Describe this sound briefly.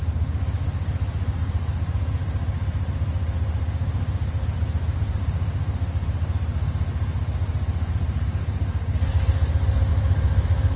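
Amtrak GE Genesis diesel-electric locomotive running steadily.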